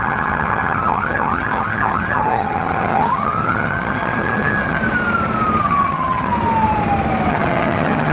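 Fire-department vehicle's siren sounding in a parade, cycling through patterns: a rapid warble, then four quick yelps, then one long wail that rises and slowly falls away. A steady low engine hum runs underneath.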